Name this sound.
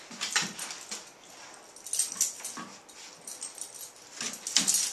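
dog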